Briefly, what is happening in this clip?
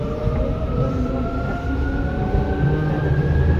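Seibu 2000 series electric train accelerating, heard from inside the car: the traction motors' whine rises steadily in pitch over the rumble of the wheels on the rails.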